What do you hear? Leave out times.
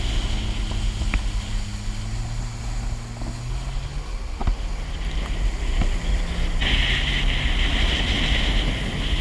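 Jet ski running at speed, heard from the rider's seat: heavy wind on the microphone over the engine and rushing water.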